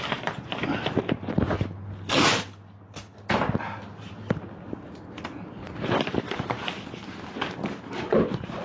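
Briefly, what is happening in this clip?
Irregular bursts of rustling and scraping with a few sharp knocks, from masking kitchen cabinets with plastic sheeting and tape.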